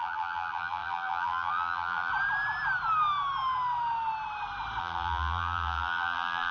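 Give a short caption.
Several police pickup sirens sounding together.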